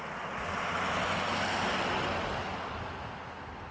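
Pickup truck passing by: its engine and tyre noise rise to a peak about two seconds in, then fade as it drives away.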